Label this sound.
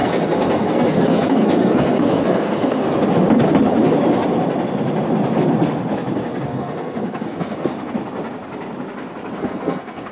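steam train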